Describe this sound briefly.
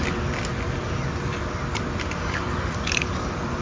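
Scissors snipping along a water moccasin's belly skin to open it for skinning, a scattered series of short clicks.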